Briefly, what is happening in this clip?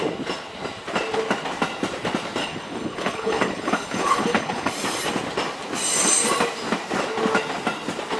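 Meitetsu 1200-series 'Panorama Super' electric train running slowly into the station. Its wheels clatter over the rail joints and give several short high squeals as it slows, and the sound eases off gradually.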